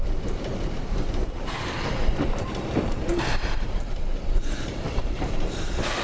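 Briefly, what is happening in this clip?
Coffee Pot steam railcar rolling slowly past on the track, wheels clicking over the rail joints over a steady rumble.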